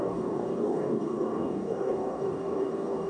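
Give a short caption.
Steady background hum and hiss with a faint constant tone.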